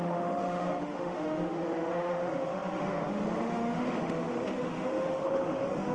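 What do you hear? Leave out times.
A pack of open-wheel formula race cars running together, several engines heard at once, their pitches overlapping and rising and falling as they accelerate and lift through the corners on a wet track.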